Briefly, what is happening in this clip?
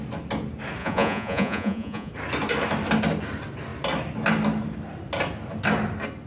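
Steel wrench turning a nut on a welding machine's output cable terminal.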